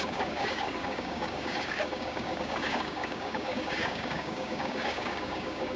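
Small fishing boat's engine running at idle, a steady hum, with one sharp knock about one and a half seconds in.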